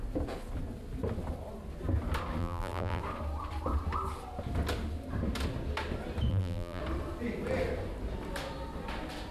On the ground level of the castle. Inside a roundwalk that shows the historical development of the castle. The sound of the visitors voices and steps on the wooden construction.